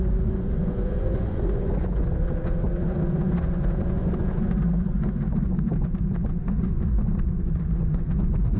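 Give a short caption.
Fiat 500 race car's engine running hard on track, heard from inside the cabin with road and wind noise.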